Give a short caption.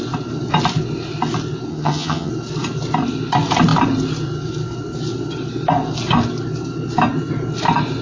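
Microwave oven running with a steady hum, four beeps.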